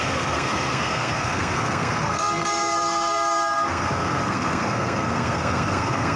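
A vehicle horn sounds one held blast of about a second and a half, a little under two and a half seconds in, over the steady hiss of heavy rain and traffic.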